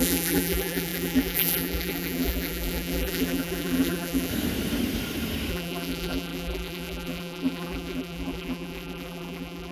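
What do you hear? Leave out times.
Class 41 electric locomotive hauling a double-deck coach going past on rails.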